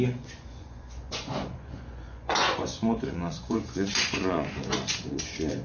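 A few sharp clicks and knocks as a steel tape measure is pulled out and laid against a mitre-gauge fence, the loudest about two and a half seconds in, with a man's low muttering over them.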